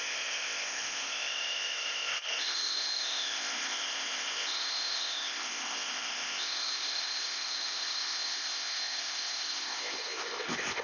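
Cordless drill with a hole saw spinning at low speed as its pilot bit starts into the wood. The motor whine rises as it spins up, steps up and down in speed a few times as the trigger is eased, holds steady, then stops just before the end.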